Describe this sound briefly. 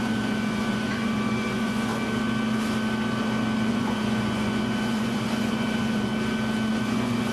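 Rotary-press garbage truck running at low idle.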